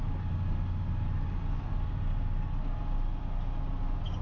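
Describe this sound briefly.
John Deere tractor's diesel engine running steadily at even revs, lightly loaded as it drives a lime spreader through the economy 540E PTO setting.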